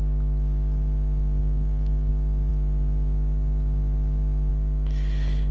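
Steady electrical mains hum with a stack of evenly spaced overtones, running at an even level. A short breathy noise comes near the end, just before speech.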